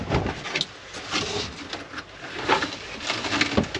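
Packaging and gear being shifted around by hand: scattered light knocks and rustling of cardboard and foam.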